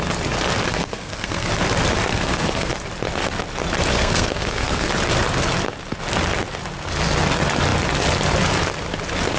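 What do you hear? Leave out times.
Steady rain falling and pattering on umbrellas, a dense irregular patter.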